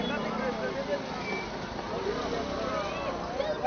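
Background chatter of several people talking at once, with a steady low rumble underneath.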